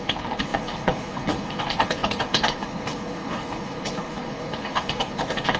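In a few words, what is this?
keyboard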